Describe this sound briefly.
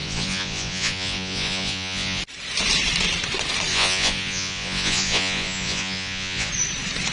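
Rustling and crackling of forest-floor leaf litter.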